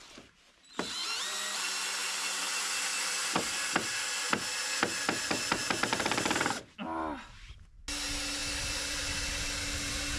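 Power drill driving screws into hard wood: a long run of the motor with sharp clicks that come faster towards its end, stopping about seven seconds in, then a second steady run starting a second later.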